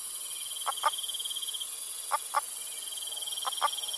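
Western spadefoot toad (Pelobates cultripes) calling: soft clucking notes in pairs, three pairs spaced about a second and a half apart, over a steady high trill in the background.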